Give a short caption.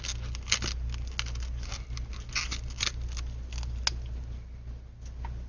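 Broken screen-glass shards scraping and clicking as a pry tool pries and scrapes them off an iPad's frame, in quick irregular ticks and scratches, over a steady low hum.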